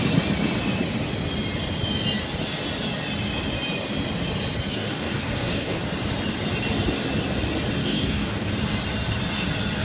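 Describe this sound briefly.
Intermodal freight train of double-stack container cars and trailer flatcars rolling steadily past: a continuous rumble of steel wheels on rail, with thin high-pitched wheel squeals coming and going.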